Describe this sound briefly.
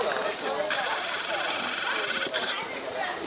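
People talking in the background, indistinct.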